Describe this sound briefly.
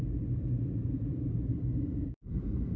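Jet airliner cabin noise: the engines' steady, loud rumble with a constant low hum, heard from inside the cabin.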